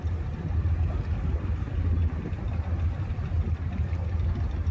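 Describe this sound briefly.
A boat's engine running steadily: a continuous low drone with no change in pace.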